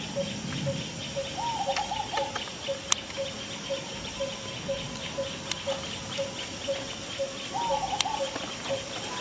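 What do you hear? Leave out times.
Outdoor wildlife ambience.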